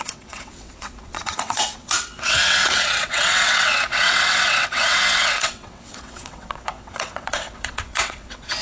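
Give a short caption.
Olympus SuperZoom 80G compact 35mm film camera being handled: scattered sharp plastic clicks and snaps from its back door and body.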